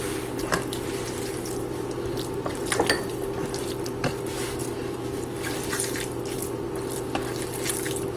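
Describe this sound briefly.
Fingers crushing a boiled egg on a stainless-steel plate: scattered light, irregular clicks and taps of fingers against the steel. A steady low hum runs underneath.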